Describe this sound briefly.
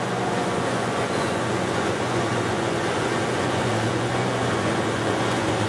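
Cabin sound of a Cessna 210's six-cylinder piston engine and propeller, with airflow noise, as the single-engine plane lands and rolls out.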